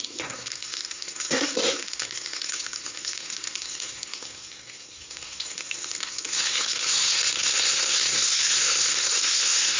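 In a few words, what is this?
frying food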